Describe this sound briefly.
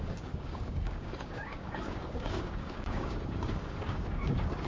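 Wind buffeting the microphone aboard a sailboat under way, a steady rumbling rush, with scattered faint rustles and knocks from the sails and rigging.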